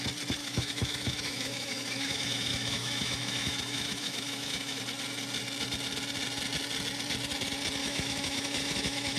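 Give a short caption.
Single-serve blender motor running steadily, grinding boiled red chilies, tomato, garlic and ginger with water into a chutney.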